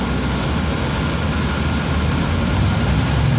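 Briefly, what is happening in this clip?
Mercedes-Benz O405G articulated bus's diesel engine running under way, heard from inside the passenger cabin with road noise.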